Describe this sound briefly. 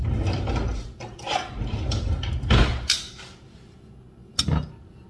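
Kitchen handling sounds.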